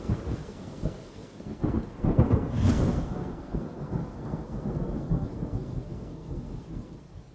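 Thunder rolling over rain, with a sharp crack about two and a half seconds in, then dying away near the end.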